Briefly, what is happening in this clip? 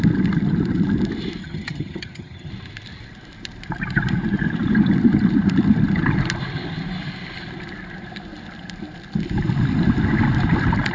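Scuba regulator breathing heard underwater.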